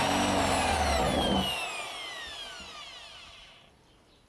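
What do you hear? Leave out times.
Corded electric power drill boring a pilot hole through the pickup's sheet-steel body panel, its motor running at full speed.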